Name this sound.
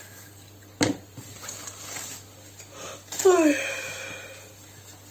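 yawn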